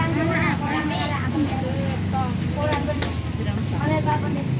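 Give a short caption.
Indistinct voices talking over a steady low engine hum from a motor vehicle running nearby.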